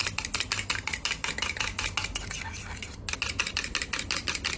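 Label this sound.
spoon in cup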